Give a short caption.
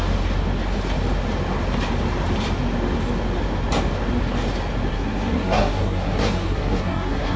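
Freight train rolling slowly past: wagon wheels clatter and click over the rail joints over a steady low rumble.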